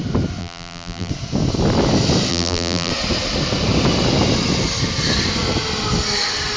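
Keikyu Line electric train passing: gusty wind noise on the microphone gives way about one and a half seconds in to a loud rushing sound with hiss and a few steady high tones, which starts fading near the end.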